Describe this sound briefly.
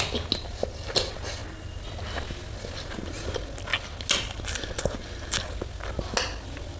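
A person chewing soft, spongy dhokla close to the microphone, with many short wet mouth clicks scattered throughout over a steady low hum.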